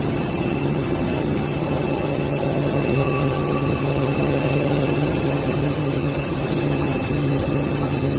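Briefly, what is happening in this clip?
Airbus A320 turbofan engines running at idle with a steady high whine, over the lower steady rumble of the pushback tug's engine.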